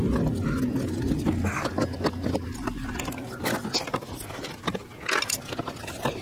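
Plastic B-pillar trim panel being worked loose by hand from its retaining clips: a series of irregular clicks and knocks of plastic, the loudest around five and a half seconds in.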